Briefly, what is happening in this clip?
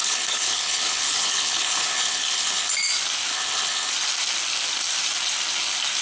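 Marinated pork belly slices sizzling steadily in a skillet on a portable gas stove. Sharp knocks cut through the sizzle.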